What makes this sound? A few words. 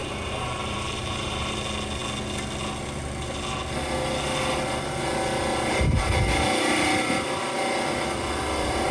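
wire brush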